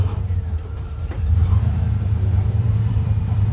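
Rock-crawling buggy's engine running under load as it climbs a steep rock ledge, a low steady rumble that eases briefly and then picks up again about a second in.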